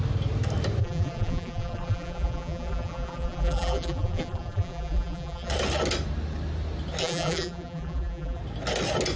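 Shoe repair sewing machine stitching a sneaker's sole: its motor hums steadily while the needle runs in four short spurts of a few stitches each, about every second and a half.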